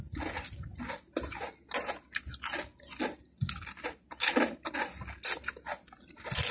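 A person chewing a hard, crunchy potato snack: irregular sharp crunches, several a second, loudest near the end.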